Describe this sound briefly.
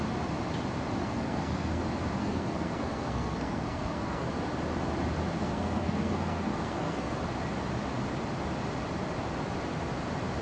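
Steady ambient rush of background noise, like distant road traffic, with no single event standing out and no train yet audible.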